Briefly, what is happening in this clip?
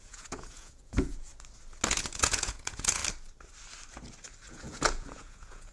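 A deck of tarot cards being shuffled by hand: a run of short, dry card slaps and rustles.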